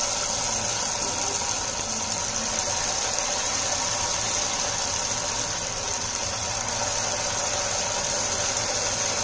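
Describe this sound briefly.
Batter-coated potato pieces deep-frying in hot oil.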